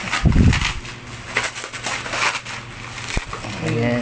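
Clear plastic wrap crinkling and crackling in irregular bursts as it is pulled and peeled off plastic drink bottles, with a dull knock about half a second in.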